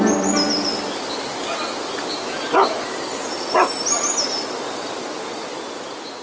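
A dog barks twice, two short barks about a second apart, with birds chirping now and then.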